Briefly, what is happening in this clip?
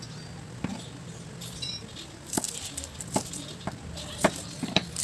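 Chef's knife chopping minced garlic on a wooden cutting board.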